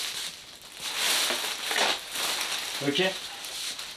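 Plastic bin bag crinkling as it is handled, with one sharp knock about two seconds in.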